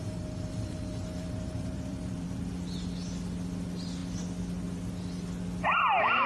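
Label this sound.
siren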